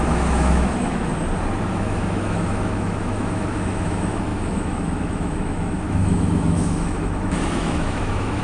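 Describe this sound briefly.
Heavy lorry's engine and road noise heard from inside the cab while driving slowly through town.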